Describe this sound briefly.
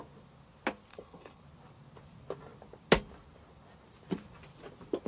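An air fryer's casing being handled and turned over during a strip-down: irregular clicks and knocks.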